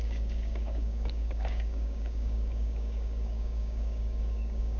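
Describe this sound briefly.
Vehicle engine idling: a steady low rumble with an even hum, with a few faint, brief high-pitched chirps or ticks scattered over it.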